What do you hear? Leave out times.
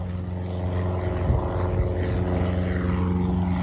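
Single-engine high-wing propeller plane flying past.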